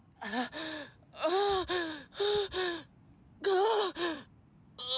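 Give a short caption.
A person's voice moaning and wailing without clear words: a string of drawn-out cries, each rising and falling in pitch, with short breaks between them.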